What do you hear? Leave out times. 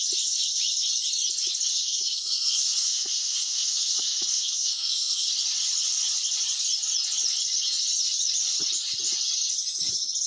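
A dense, continuous chorus of rapid, high-pitched chirps from forest birds and insects, with a few faint knocks underneath.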